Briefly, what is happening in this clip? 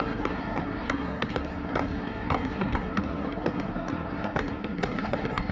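Aerial firework shells bursting in quick succession, a dense run of sharp bangs and crackles over a continuous rumble.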